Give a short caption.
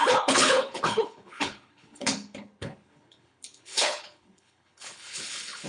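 Coughing and gagging on a dry mouthful of ground cinnamon, with a run of sharp coughs.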